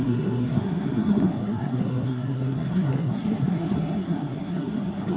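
WAG12B twin-section electric locomotive moving off along the track: a steady low hum and rumbling of the running locomotive, slowly fading toward the end as it draws away.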